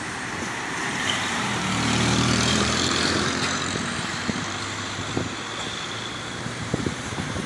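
Road traffic going by: a car passes, then a heavy semi-trailer truck's diesel engine grows louder and passes about one and a half to two and a half seconds in. A few short knocks follow in the second half.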